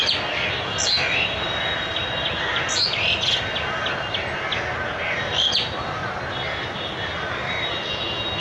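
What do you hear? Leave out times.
Birds calling.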